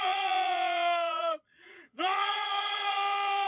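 A man's long, loud, wordless shouted cry on an open vowel, voicing anger. It is held steady for about two seconds, slides down in pitch as it ends, and after a quick breath a second long cry starts and holds.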